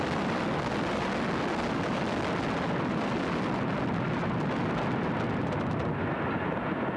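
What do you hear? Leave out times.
Explosive implosion of multi-storey hospital buildings: the demolition charges go off in quick succession and merge into one long, unbroken, rumbling collapse with echo.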